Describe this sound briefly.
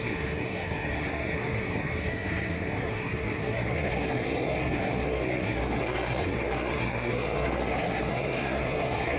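Race car engines running on the circuit: a continuous mass of engine noise that swells and eases as cars travel around the track.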